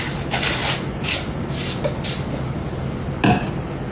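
Light handling noises from a glass cup and syrup bottle, soft rustles and touches, then one sharp click about three and a half seconds in, over a low steady hum.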